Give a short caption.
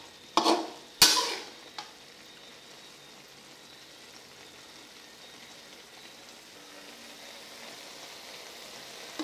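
Metal spatula scraping and clattering against a metal wok as frog pieces are stir-fried, with oil sizzling underneath.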